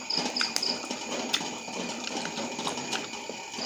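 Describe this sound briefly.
Fresh tamarind leaves being stripped from their tough stalks by hand: soft rustling with irregular small clicks and snaps.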